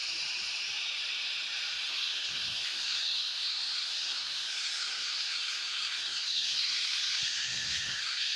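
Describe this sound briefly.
Oxygen gas venting from the pipework of an oxygen storage tank: a loud, steady hiss as pressure is released after an oxygen leak. A faint wavering whistle rides on the hiss in the later part.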